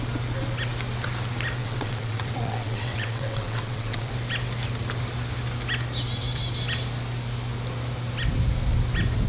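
Birds chirping, with a short rapid trill about six seconds in, over a steady low hum.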